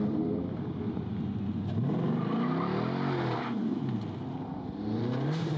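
A Dodge Magnum's engine revving hard as it launches away, its rear tyres spinning on loose grit and hissing, building to a peak and cutting off about three and a half seconds in. Another hard rev with tyre noise comes near the end.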